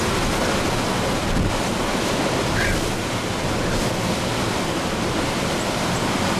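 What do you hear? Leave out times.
Hurricane Ida's wind and rain making a loud, steady rushing noise, swelling a little in gusts.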